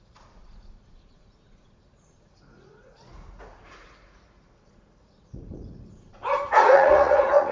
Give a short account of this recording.
Dogs barking in the morning, marking their territory.